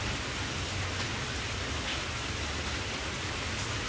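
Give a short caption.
Steady rushing noise with a low rumble underneath and a few faint ticks.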